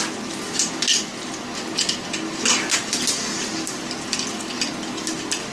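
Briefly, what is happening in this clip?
Scattered soft clicks, taps and rustles of hands stretching elastic rubber meat netting over a ham held in a short length of pipe.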